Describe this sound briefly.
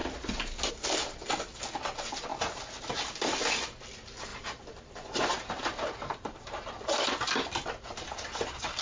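Cardboard trading-card blaster box being opened from the bottom and its wrapped card packs slid out: scattered rustling, scraping and crinkling, with a few sharp clicks.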